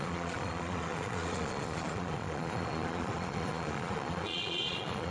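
Steady background noise of road traffic, with two short, high vehicle-horn toots near the end.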